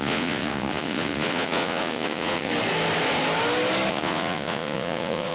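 Pro Stock Chevrolet Cobalt's naturally aspirated V8 at high revs during a burnout, the rear tyres spinning. The engine pitch climbs about one and a half seconds in, then holds high and steady.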